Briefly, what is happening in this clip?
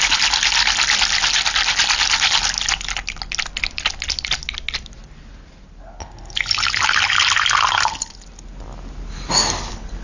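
Water poured and running over cooked tapioca pearls in a wire-mesh strainer over a glass bowl, with dripping and trickling as the rinsed pearls drain.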